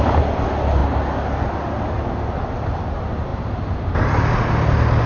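Ford Explorer police SUV driving past at low speed: engine hum and tyre noise over city traffic, loudest as it passes close about a second in. The noise jumps louder and brighter about four seconds in.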